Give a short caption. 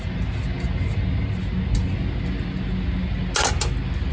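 Wrenches working on carburetor mounting studs: a few faint light ticks over a steady low hum.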